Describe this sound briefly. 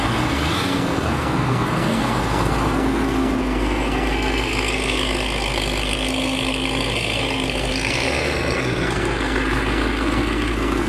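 Dodge Hellcat's supercharged V8 idling, its note swelling a few times.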